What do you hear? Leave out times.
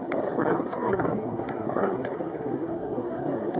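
Skateboard wheels rolling on asphalt: a continuous gritty rumble that builds a little as the board picks up speed.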